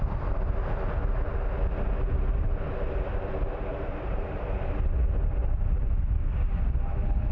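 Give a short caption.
Four turboprop engines of a Lockheed C-130 Hercules running, a steady drone made of several held tones over a broad rushing noise.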